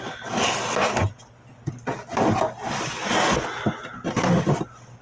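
A cardboard box being cut open with a liner-lock folding knife: several rasping strokes of the blade slitting along the box, with a sharp knock about a second in and the cardboard scraping as the box is handled.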